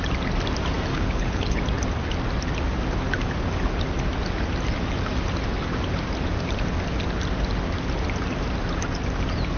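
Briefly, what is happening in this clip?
Shallow rocky stream rushing over stones in small rapids: a steady, even rush of water flecked with tiny splashes.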